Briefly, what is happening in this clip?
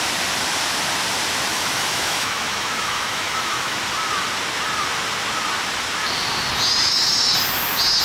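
Outdoor woodland ambience.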